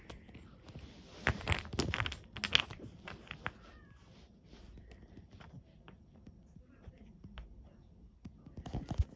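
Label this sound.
toy blocks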